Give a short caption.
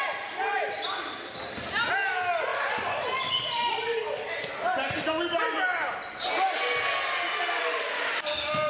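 Live game sound in a school gym: a basketball dribbling and bouncing on the hardwood court among players' and spectators' voices, with scattered short impacts.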